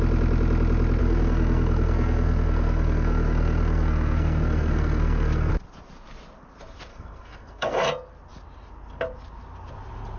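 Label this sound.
engine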